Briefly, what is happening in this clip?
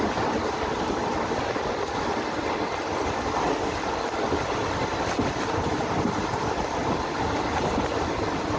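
Wheels of a moving ICF passenger coach running on the rails: a steady rolling track noise with a few clickety-clack rail-joint knocks.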